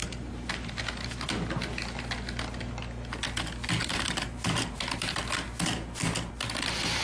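Typing on a computer keyboard: irregular key clicks, sparse at first, then quicker and louder from about three and a half seconds in, over a steady low hum.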